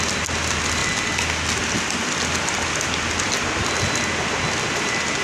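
Clear plastic zip bags of accessories crinkling lightly as they are handled, as faint scattered ticks over a steady hiss and low hum.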